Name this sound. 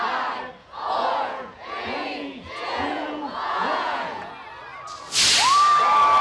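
model rockets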